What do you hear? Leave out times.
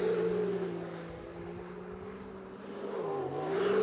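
Can-Am Maverick X3 side-by-side's turbocharged three-cylinder engine held at high revs while spinning donuts, its tyres spinning on gravelly pavement.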